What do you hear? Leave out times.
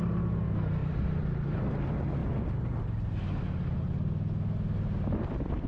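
Snowmobile engine running steadily under load on a snowy slope.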